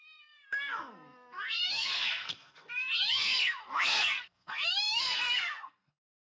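Domestic cat meowing: a soft meow at the start, then five louder meows, each rising and then falling in pitch, the last three long and loud.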